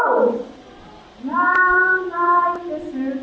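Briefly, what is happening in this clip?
A voice singing unaccompanied in long held notes with short breaks between them. It opens with a loud swoop that slides down in pitch.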